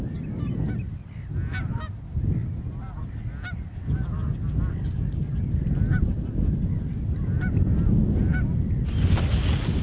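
A flock of geese honking, many short calls overlapping, over a low rumble of wind on the microphone. About eight and a half seconds in, a steady hiss sets in, with a few knocks and a higher, repeated bird call.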